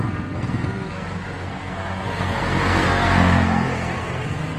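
A motor vehicle passing on the road, its engine and tyre noise growing louder to a peak about three seconds in, then fading.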